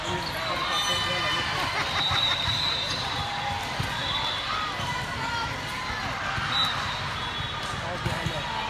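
Busy volleyball gym ambience: many voices talking and calling out at once, with balls thumping on the hardwood floor and short high sneaker squeaks.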